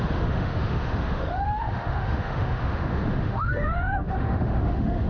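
Water rushing under a raft sliding down a water slide tube, a loud steady rush with wind on the microphone. A rider gives a short cry about one and a half seconds in and a louder, higher shriek around three and a half seconds in.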